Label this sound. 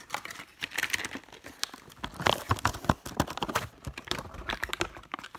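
packaging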